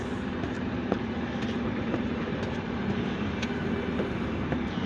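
Steady railway running noise, most likely a suburban electric train, with a low hum and light regular clicks about twice a second.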